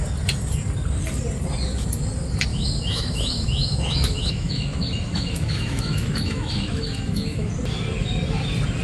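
A bird calling in a rapid series of short, falling chirps, about three a second, for several seconds in the middle, over a steady low rumble. A few sharp clicks and knocks sound now and then.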